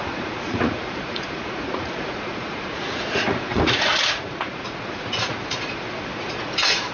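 Handling noises: a few short knocks and rustles over a steady background hiss, the loudest knock about three and a half seconds in, with smaller ones about half a second in and near the end.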